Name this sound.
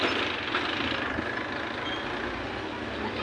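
vehicle engine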